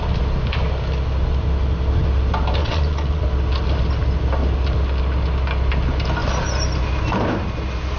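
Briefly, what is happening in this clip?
Mini bulldozer's engine running steadily.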